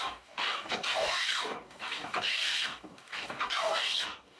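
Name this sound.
hand plane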